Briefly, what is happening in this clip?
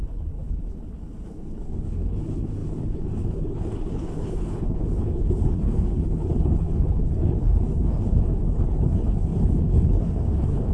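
A car driving along a road.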